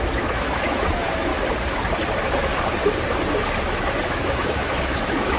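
Shallow rocky river flowing over stones: a steady rush of running water, with a couple of faint, short high whistles.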